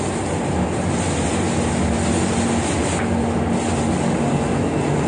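Boat's engine running steadily, a continuous low drone.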